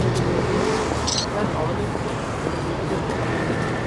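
City street ambience: a steady rumble of road traffic with voices of passers-by in the background, and a short hiss about a second in.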